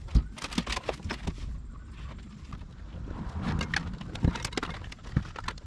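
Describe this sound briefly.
Hands working with electrical wire and its spool inside a stripped car: scattered clicks, knocks and scrapes, with a few heavier thumps.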